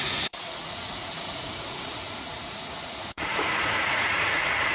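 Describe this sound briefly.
Steady hiss of a 280 W laser cutter's air assist blowing at the cutting head as it cuts through thick plywood.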